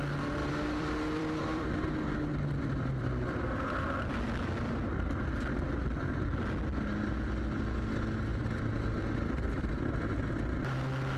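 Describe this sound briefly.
Onboard sound of a front-wheel-drive sport compact race car's engine running hard under racing load, heard from inside the cabin. The engine pitch falls and rises several times as it goes around the track.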